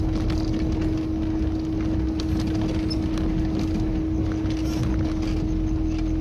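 Tofaş Kartal driving on a rough dirt track, heard from inside the cabin: the engine runs at a steady pitch over a continuous low rumble from the tyres on gravel. Many small rattles and knocks come from the body and the loose stones.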